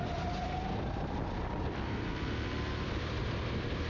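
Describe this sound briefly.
Go-kart engine running at speed around a lap, its pitch rising and falling with the revs through the corners, under a steady rush of wind and road noise.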